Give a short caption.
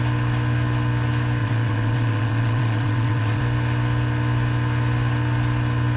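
Steady low electrical hum of aquarium equipment, running without change.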